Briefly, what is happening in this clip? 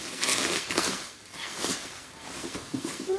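Cardboard toy boxes being handled and set in place on a table: irregular rustling, scraping and light knocks.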